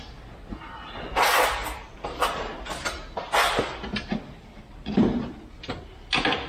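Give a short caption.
Hand-tool work on the car's metal radiator support: irregular clinks, knocks and scrapes of fasteners and brackets being handled and fitted.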